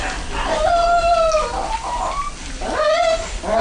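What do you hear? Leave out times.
Three-quarter Schnauzer puppies whining and yelping: a string of short high-pitched cries.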